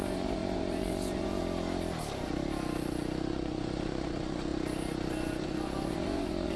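Motorcycle engine running under way on a flat dirt track, holding a steady note. About two seconds in, its pitch dips and then settles at a new steady note.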